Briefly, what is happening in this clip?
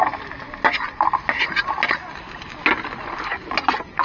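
Metal spoon scraping and clinking against a steel plate and a camp frying pan as chopped onion, garlic and chili are tipped into the pan, in many quick irregular clinks.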